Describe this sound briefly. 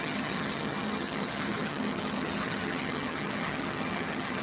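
Roland 206 sheet-fed offset printing press and its feeder running: a steady mechanical din with a faint, even high whine.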